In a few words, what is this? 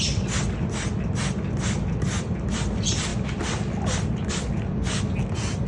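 spray bottle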